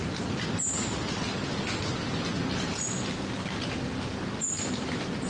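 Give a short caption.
Steady light rain, with single drops tapping close by and a low distant rumble underneath.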